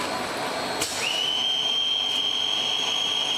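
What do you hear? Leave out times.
Steady rushing hum of the vacuum blower behind a manual case maker's perforated suction table.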